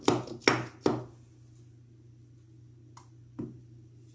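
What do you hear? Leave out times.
A claw hammer tapping small wooden wedges into the sides of an electrical outlet box to hold it tight in the wall.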